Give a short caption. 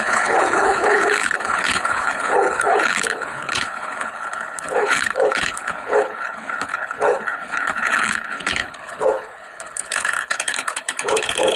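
Cat's eye glass marbles rolling and spinning around the plastic funnels of a marble run, a continuous rolling whirr broken by frequent clicks and clacks as they drop through the tubes and knock together.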